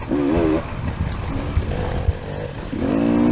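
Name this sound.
motorcycle engine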